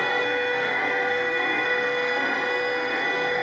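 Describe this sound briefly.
Jet airliner engines running at a steady power: a loud, even rush with a steady high whine and several fixed tones above it.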